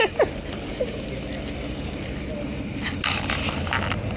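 A person's voice in a few short bursts at the start, then a low steady rumble with one sharp click about two and a half seconds in.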